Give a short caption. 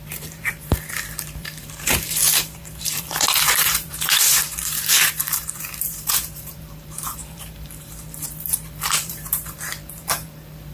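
Clear slime full of foam beads being handled, stretched and pulled: irregular sticky crackles, pops and crunches in clusters.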